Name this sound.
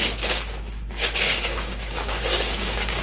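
wrapping paper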